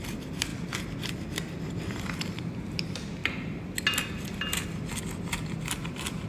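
Metal pizza cutter wheel rolling through a crisp chickpea-flour za'atar flatbread on a wooden board: a continuous run of small irregular crackling clicks as the crust and sesame-topped za'atar crunch under the blade, over a faint steady low hum.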